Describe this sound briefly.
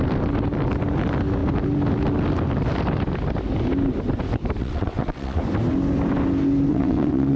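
Motorized watercraft engine running under way, with heavy wind buffeting the microphone.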